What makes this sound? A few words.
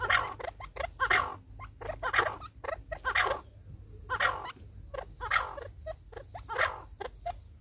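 animal call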